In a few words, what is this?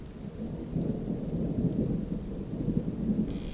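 ambience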